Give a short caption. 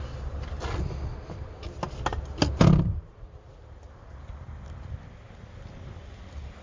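A few knocks.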